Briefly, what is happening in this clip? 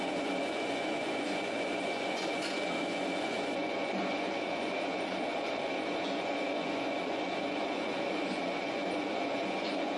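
Steady mechanical hum and hiss of running machinery, with a constant thin high whine and a few faint clicks.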